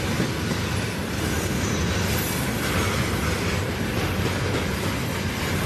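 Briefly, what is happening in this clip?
Freight train of tank cars and wagons rolling past close by: a loud, steady rumble of wheels on rail with clacking over the rail joints and a few brief high wheel squeals.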